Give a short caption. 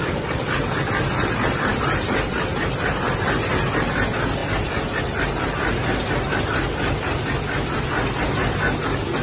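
Engine-driven concrete mixer with a built-in hoist, its engine running steadily while it works.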